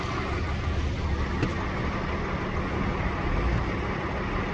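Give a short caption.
Heavy utility bucket trucks' diesel engines idling steadily.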